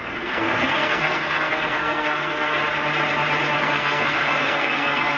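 Winch motor driving a motorised bead roller's rollers, switched on at the foot control. It spins up over about a second, then runs at a steady speed with an even electric hum and whine.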